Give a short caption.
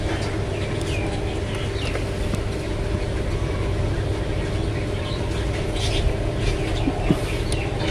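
Sewing-machine motor running with a steady hum.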